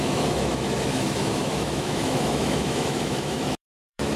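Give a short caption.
Ultralight aircraft's piston engine and propeller running steadily in cruise, heard from on board as a loud drone with several held tones.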